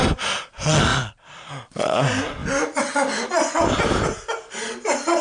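A man laughing breathlessly right at the microphone, with three loud, breathy bursts among smaller laughs.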